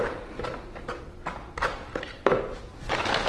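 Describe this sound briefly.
Thistle Bonding plaster powder, a grainy gypsum undercoat, poured from its paper bag into a small tub of water.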